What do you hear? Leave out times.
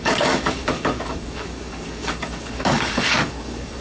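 Kitchenware being handled: a frying pan and dishes knocked and set down on a glass induction cooktop and countertop, in scattered clunks and clatters.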